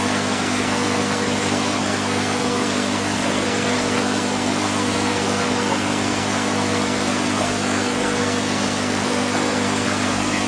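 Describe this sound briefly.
Steady mechanical hum over a constant hiss, a low drone made of a few fixed tones, with a fainter higher tone that comes and goes.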